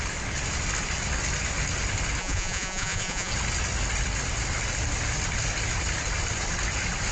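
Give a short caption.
Steady, even background noise with a low rumble, unchanging throughout, with no distinct events.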